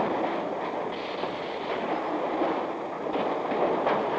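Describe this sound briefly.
Bakery production-line machinery, conveyors carrying loaves of bread, running with a steady, rapid mechanical clatter that swells a little now and then.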